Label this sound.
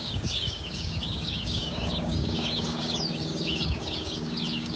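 birds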